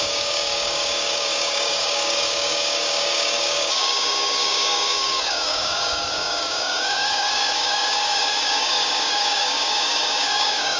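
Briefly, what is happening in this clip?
775 DC motor driving a 3D-printed external gear pump that is pumping thick motor oil, giving a steady motor whine.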